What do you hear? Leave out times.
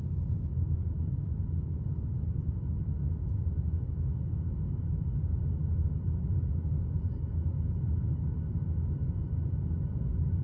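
Boeing 737-800's CFM56-7B turbofan engines at takeoff thrust, heard from inside the cabin over the wing through the takeoff roll and lift-off: a loud, steady rumble with a few faint, steady whining tones above it.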